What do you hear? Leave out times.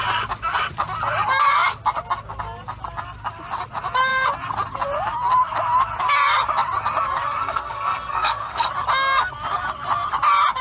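A large flock of brown laying hens clucking and calling over one another, with frequent short, sharp squawks.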